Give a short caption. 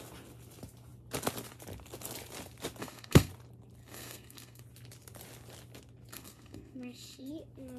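Plastic bags and clothes crinkling and rustling as they are handled and packed. Two sharp knocks stand out.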